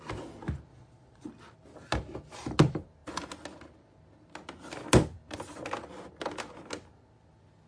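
An irregular run of knocks, clicks and thunks from cupboard doors and latches being handled inside a travel trailer, the two loudest thunks about three and five seconds in, then quieter near the end.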